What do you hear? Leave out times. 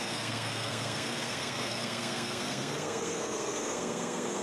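Holden VY Commodore's 5.7-litre LS1 V8 with a mild aftermarket cam, running on a chassis dyno.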